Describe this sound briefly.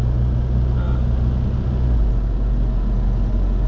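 4x4 vehicle driving.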